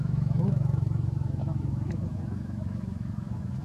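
A motorcycle engine running steadily nearby, loudest about a second in and then easing off, as if passing. A short high-pitched voice sounds right at the start.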